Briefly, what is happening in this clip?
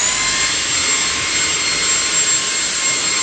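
YOKEKON cordless stick vacuum's brushless motor switching on and spinning up to a steady high whine with rushing air.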